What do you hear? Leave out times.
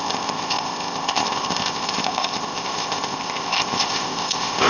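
Scattered clicks, taps and light knocks as an opened bench power supply's metal chassis and its wiring are handled and turned over by hand, with a few sharper knocks among them.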